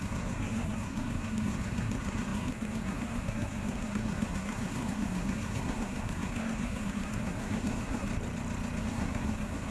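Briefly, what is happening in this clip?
Inboard engine of a wooden fishing boat running steadily while the boat is under way, a constant low engine drone with no break.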